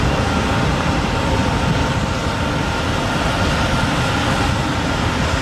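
A Boeing 757-200's twin Rolls-Royce RB211 jet engines at climb power as it climbs away after takeoff: a loud, steady, deep rumbling roar.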